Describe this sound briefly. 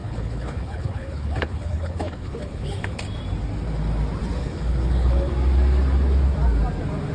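Roadside traffic.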